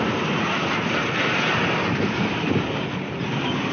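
Coal hopper wagons of a freight train rolling past close by: a steady rumble of steel wheels on the rails with rattling from the bogies and scattered knocks over the rail joints.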